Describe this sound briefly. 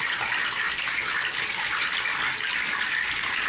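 Pieces of threadfin bream deep-frying in hot oil in a wok.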